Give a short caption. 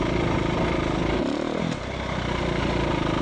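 2015 Husqvarna FE350's single-cylinder four-stroke engine running under load on a dirt trail, the revs rising and falling with the throttle.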